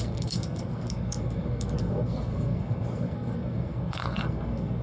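Small plastic clicks and taps as a tiny plastic doll and its clothes are handled, with a sharper click about half a second in and a brief clatter about four seconds in, over a steady low hum.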